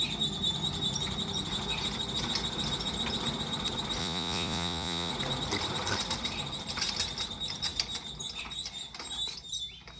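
Three-phase electric motor switched on but straining under a heavy load of flywheels, a gearbox and belts, unable to bring it up to speed: a steady high-pitched squeal over a low hum, with rapid clicking. It cuts off suddenly near the end as the supply phases drop out.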